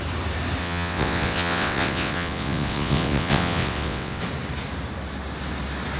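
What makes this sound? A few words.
truck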